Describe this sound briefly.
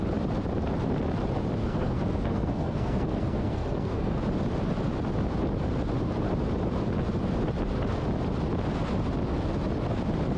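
Steady wind and road noise from a car driving at highway speed: a constant low rumble with no breaks or changes.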